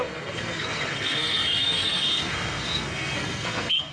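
Road traffic noise, with a high steady horn toot lasting about a second, starting about a second in, and a short sharp click near the end.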